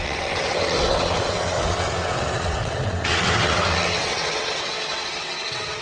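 Taigen M41 Walker Bulldog 1/16 RC tank driving: the simulated engine rumble from its sound unit, mixed with the whir of its metal gearbox and tracks. The sound changes abruptly about halfway through.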